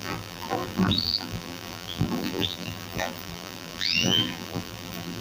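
Small caged finches giving a few short whistled calls, each note rising and bending over. The clearest calls come at the start and about three and a half seconds in, with soft knocks in between.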